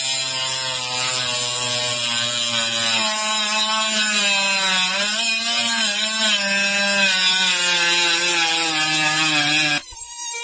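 Parkside PWSA 12 B1 12 V cordless angle grinder with a 76 mm disc cutting a steel threaded rod: a steady motor whine under the hiss of the disc grinding metal, its pitch sagging slowly under load. About ten seconds in the grinding stops and the motor keeps spinning freely.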